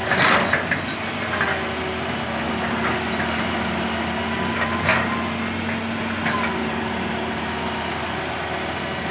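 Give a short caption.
Crawler excavator's diesel engine running steadily, with a hydraulic whine rising and falling as the boom and bucket move. Scattered clusters of knocks and cracks come as the bucket teeth press and shift the logs of the bridge.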